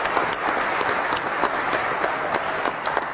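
Conference audience applauding, a dense, steady patter of many hands clapping that dies away just before the end.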